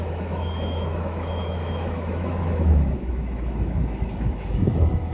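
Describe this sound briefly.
Boom lift's motor running with a loud low hum while its motion alarm beeps at a regular pace as the basket is lowered.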